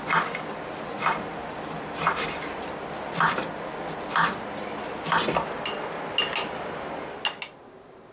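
Chef's knife slicing through a seared New York steak, the blade knocking on a wooden cutting board about once a second. A few lighter, sharper clicks follow near the end before the sound stops.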